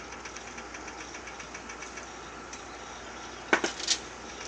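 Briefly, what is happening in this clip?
Breaded chicken pieces deep-frying in a pan of hot oil.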